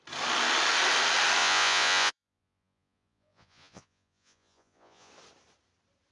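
Electric jigsaw cutting gypsum plasterboard: a loud, steady rush of noise for about two seconds that cuts off abruptly. Near silence follows, with a few faint clicks.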